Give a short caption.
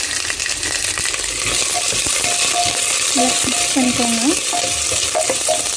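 Sliced red onions sizzling in hot ghee in an aluminium pressure cooker, stirred with a wooden spoon that scrapes and clicks against the pot.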